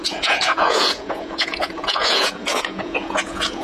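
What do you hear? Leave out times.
Close-miked wet eating sounds: lips smacking and sucking in a quick string of sharp clicks, with a few longer slurps, as meat is chewed and pulled off a braised animal head by hand. A steady low hum runs underneath.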